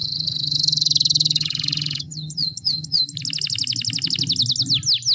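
Domestic canary singing: a very fast buzzing trill, then a few quick downward-sweeping notes about two seconds in, another fast trill, and a row of slower downward sweeps near the end.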